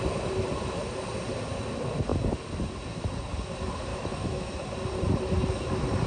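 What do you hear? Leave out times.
A UPS Boeing 747 freighter's four jet engines running at low taxi power as the jet rolls past: a steady jet whine with a few thin high tones over a heavy rumble.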